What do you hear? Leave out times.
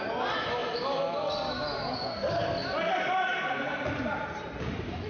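Live basketball game in a gymnasium: a basketball dribbling and bouncing on the court amid indistinct shouting from players and spectators, echoing in the large hall.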